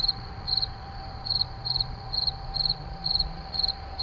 France, Auvergne, Insect, WWTP, Night, Binaural